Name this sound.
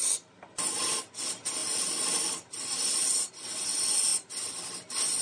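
scraping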